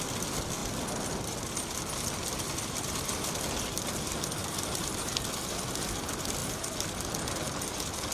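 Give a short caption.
Steady rush of motorbike engines and road noise at speed, with wind buffeting the microphone, as riders keep pace with racing bullock carts.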